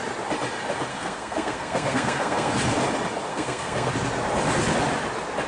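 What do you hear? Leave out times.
A passenger express train running past at close range on the next track: a steady rush and rumble of coaches and wheels, with a recurring clickety-clack as the wheels cross rail joints.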